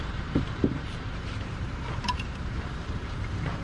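Steady low rumble of street traffic with wind on the microphone, with two soft knocks about half a second in and a short, ringing metallic clink a little past two seconds.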